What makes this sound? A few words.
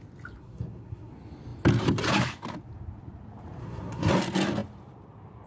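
shovel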